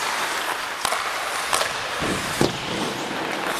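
Hockey skate blades scraping and carving on rink ice, with three sharp clacks spread through the middle.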